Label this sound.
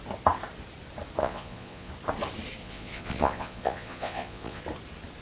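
swallowing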